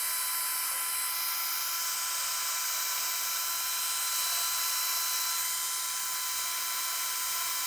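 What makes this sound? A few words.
drill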